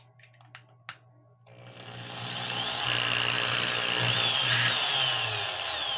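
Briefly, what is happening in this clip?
Bosch electric hammer drill, just repaired, running in plain drill mode after a few handling clicks.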